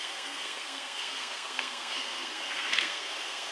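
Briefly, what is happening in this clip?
Robot vacuum cleaner running with a steady whirring hum. A couple of light knocks come from a toy car on the tile floor.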